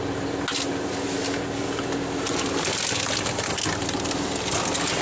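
Handling noise from a mirror-type dash cam being fitted: a sharp click about a second in, then a run of light clicks and rustles, over a steady low hum.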